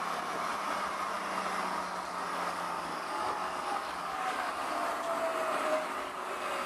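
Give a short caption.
Series 7000 tram running on its rails, heard from inside the rear cab: a steady rolling rumble with a low motor hum.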